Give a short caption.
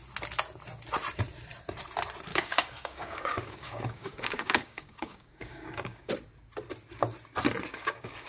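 Cardboard shipping box being handled and opened by hand: flaps folded back, cardboard rustling and scraping, with many irregular taps and knocks as a black rigid gift box is lifted out of it.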